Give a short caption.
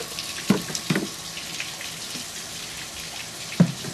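1973 Johnson 65 hp three-cylinder two-stroke outboard running steadily on flushing muffs, with hose water splashing and spraying around the lower unit.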